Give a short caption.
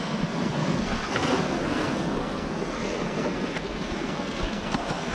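Sea surf surging and washing over rocks at the water's edge, with strong wind buffeting the microphone.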